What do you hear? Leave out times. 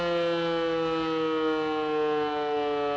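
Helin L141 rotary civil-defence siren, built 1942, holding a steady high tone.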